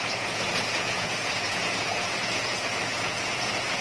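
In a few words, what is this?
water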